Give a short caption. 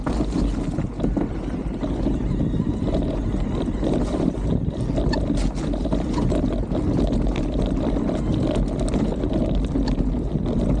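Mountain bike descending a rocky dirt singletrack, heard from a camera on the bike: a steady rumble of knobby tyres over dirt and stones, with frequent rattles and knocks from the bike, and wind buffeting the microphone.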